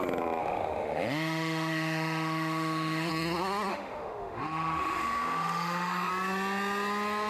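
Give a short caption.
A 1/5-scale Redcat monster truck's small two-stroke gas engine revving up and down over and over as the truck is driven.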